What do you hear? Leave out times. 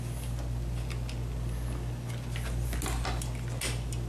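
A few scattered small clicks and taps as a wall light switch and its wires are handled, over a steady low hum.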